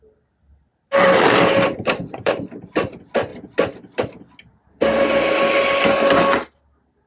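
Epson L3150 inkjet printer starting a print job: a motor whir, then a run of about eight clicks, then a second steady whir about four and a half seconds in that cuts off suddenly.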